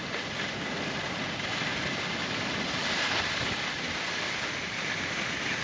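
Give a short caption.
The steady rush of skiing downhill: skis hissing and scraping over firm groomed snow, mixed with wind over the action camera's microphone.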